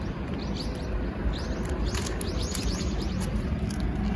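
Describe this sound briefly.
Small birds chirping.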